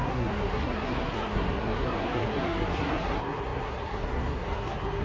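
Steady low rumble and hiss of traffic, with a faint steady hum throughout.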